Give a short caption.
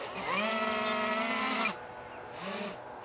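Electric motors and propellers of a small 220mm 3D quadcopter with bidirectional props and ESCs, in flight. The whine rises and falls in pitch again and again with short throttle bursts, broken by a few quieter moments.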